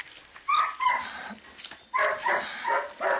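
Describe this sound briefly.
22-day-old puppies whining and yipping in short high calls while feeding from a metal bowl.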